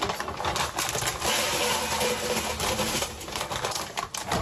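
Popcorn chicken pieces clattering as they are dropped by hand into a foil-lined air fryer basket, with the plastic bag crinkling.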